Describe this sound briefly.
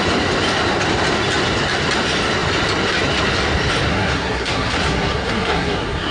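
Freight train of enclosed car-transporter wagons rolling past, its wheels clicking over the rail joints.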